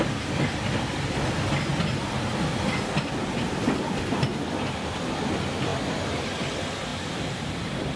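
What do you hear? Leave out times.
A steam locomotive and its coaches running past at close range, with wheels clattering and knocking on the rails and steam hissing.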